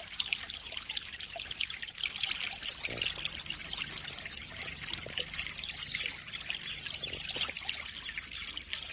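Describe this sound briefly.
Water trickling and splashing steadily into a pond.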